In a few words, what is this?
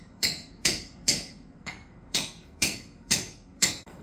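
hammer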